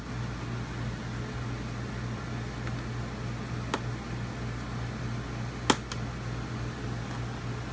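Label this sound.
plastic panel cover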